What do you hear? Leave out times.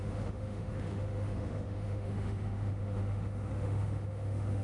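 Aggregate belt conveyor at an asphalt plant running: a steady low hum with a faint steady whine, over an even hiss of sand and gravel spilling off the belt.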